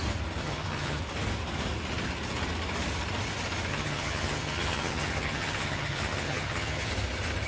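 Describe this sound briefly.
Massey Ferguson 245 DI tractor's diesel engine running at low speed while the tractor is driven slowly, a steady low hum, with a few short clicks along the way.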